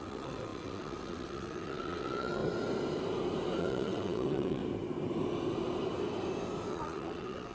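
Commercial gas wok burner roaring steadily under a steaming wok, swelling to its loudest in the middle and easing off near the end.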